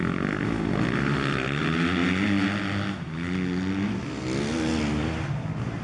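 Motocross dirt bikes racing past, engines revving, their pitch climbing and dropping several times as the riders accelerate and ease off.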